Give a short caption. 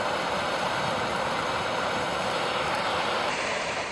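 Handheld gas torch burning with a steady hiss, its flame held on the rubber jacket of a thermoset cable.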